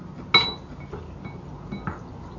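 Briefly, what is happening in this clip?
Wooden chopsticks clicking and tapping against ceramic bowls during eating, with scattered small clicks.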